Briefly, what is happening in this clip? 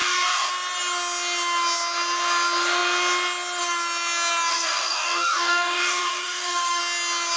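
A rotary tool on a homemade copy mill running at a steady high whine while its bit cuts a spinning wooden lure blank.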